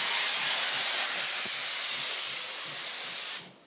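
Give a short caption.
Loud, steady hiss of steam blowing from a steam locomotive as it starts away.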